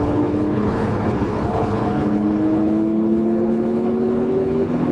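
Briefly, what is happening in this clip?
BMW Z3 2.8's straight-six engine heard from inside the cabin, pulling hard through the gears on a racetrack. Its pitch climbs under acceleration and drops back at each gear change, over and over.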